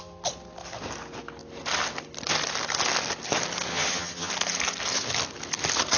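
A white paper takeaway wrapper being crumpled and torn open by hand. The crinkling gets busier and louder about two seconds in.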